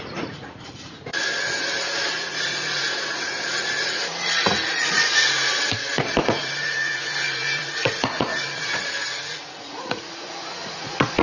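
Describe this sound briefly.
Wooden slats being set into glued mortises in a wooden rail: sharp wooden knocks in short clusters of two to four.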